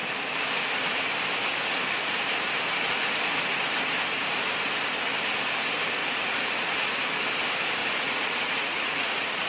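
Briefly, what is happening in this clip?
Steady rain falling on leaves and woodland ground, an even hiss that holds the same level throughout.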